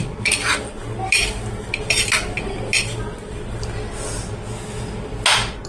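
Metal spoon clinking and scraping against a ceramic plate while mixing a mashed potato and pea filling, in scattered separate taps; the sharpest clink comes about three-quarters of the way through.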